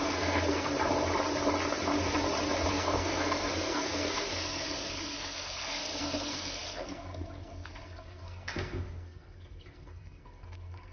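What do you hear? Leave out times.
Crane Plumbing Whirlton flushometer toilet flushing: a sharp click as the flush valve opens.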